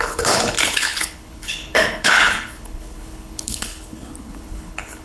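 Small paperboard cosmetics box being handled and a liquid contour bottle slid out of it: a run of short rustles and scrapes, with a longer scraping swish about two seconds in. A single sharp click comes about three and a half seconds in as the bottle is handled.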